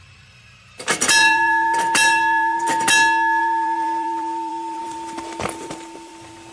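A deep bell struck three times about a second apart, each strike a quick double hit, then left ringing and slowly dying away. A low drone comes before the first strike, and a sharp click sounds about five and a half seconds in.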